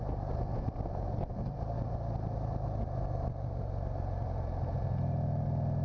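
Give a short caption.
Motorcycle engine under way on a climbing road, its note rising again and again as it accelerates.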